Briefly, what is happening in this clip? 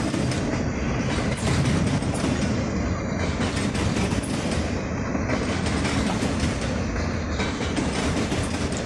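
Freight cars of a passing freight train, covered hoppers and boxcars, rolling by on steel wheels.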